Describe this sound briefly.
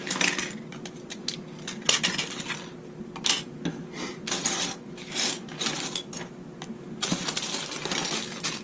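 Plastic LEGO pieces clicking and clattering on a wooden tabletop as hands rummage through a loose pile: single sharp clicks, with stretches of dense rattling in between.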